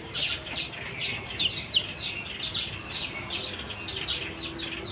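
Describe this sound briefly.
Newly hatched chicks peeping.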